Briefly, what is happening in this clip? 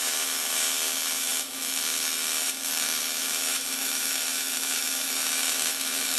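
Steady hum of the welding machine and its cooling fan.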